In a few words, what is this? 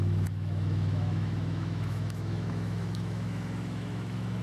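engine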